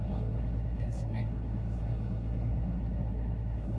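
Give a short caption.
A loud, steady low drone with even overtones, like a car engine running at a constant speed picked up through the car's body.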